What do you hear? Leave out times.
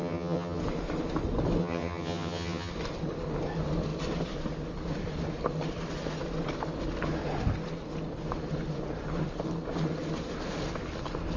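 Mountain bike rolling over a leaf-covered dirt trail: a steady rush of tyre and trail noise, crunching leaves, and frequent small clicks and rattles from bumps.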